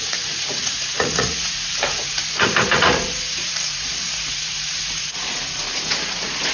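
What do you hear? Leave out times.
Ground pork and onions frying with a steady sizzle on a wood-fired stove, stirred now and then with a utensil that scrapes and knocks.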